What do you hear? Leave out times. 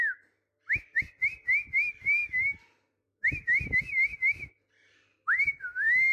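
A person whistling a training phrase for parrots to copy.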